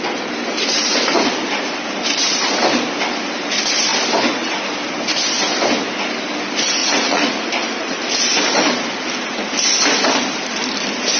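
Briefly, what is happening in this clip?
Horizontal flow wrapping machine running steadily.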